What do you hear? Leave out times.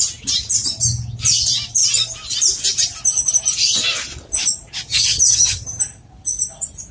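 Small finches in a mixed aviary chirping: a steady stream of short, high calls.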